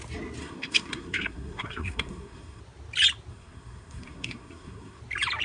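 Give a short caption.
Exhibition (English) budgerigar chirping and chattering softly on and off.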